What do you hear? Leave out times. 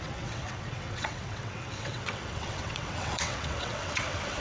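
Light scattered clicks and taps from a harmonium's keys and wire coupler linkages as they are fitted and adjusted by hand.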